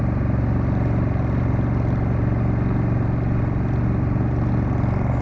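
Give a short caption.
Honda Rebel 1100 DCT motorcycle's parallel-twin engine running steadily while the bike is ridden along the road.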